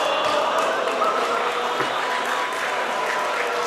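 Live audience applauding and laughing in a hall, in reaction to a joke's punchline.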